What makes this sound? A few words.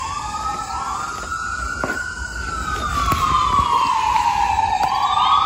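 siren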